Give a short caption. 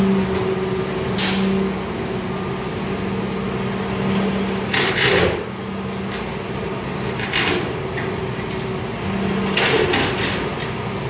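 A truck engine running steadily, with scattered knocks and wooden creaks and clatters, about half a dozen, as the crated four-post lift slides along the deck on skates.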